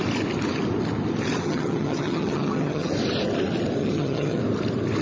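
Steady low rush of choppy river water lapping against a concrete embankment, mixed with wind on the microphone.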